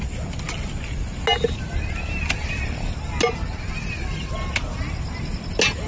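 Okra pods snapped off the plants by hand and tossed into a plastic basin: three sharp clicks, a couple of seconds apart, with a few lighter ticks between them.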